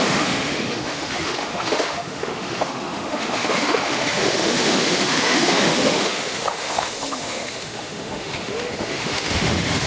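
Small sea waves breaking and washing up onto a sandy beach, a steady rush of surf that swells and eases every few seconds.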